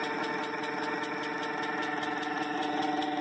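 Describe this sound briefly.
Kirloskar 10 hp engine running steadily, belt-driving a vertical turbine irrigation pump.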